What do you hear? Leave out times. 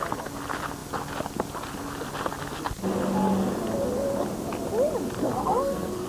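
Footsteps on a gritty dirt path, with clicks from handling the camcorder.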